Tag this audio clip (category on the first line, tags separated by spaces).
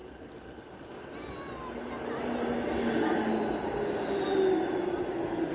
Soundscapes > Urban
rail tram tramway